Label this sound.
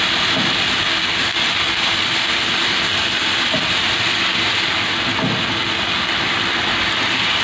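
frying food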